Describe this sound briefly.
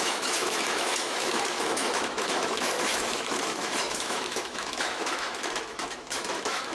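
Dense, rapid mechanical clicking and clattering, many small clicks running together over a hiss.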